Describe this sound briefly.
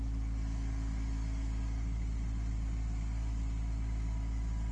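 Kubota LX2610 compact tractor's three-cylinder diesel engine running steadily at a constant speed.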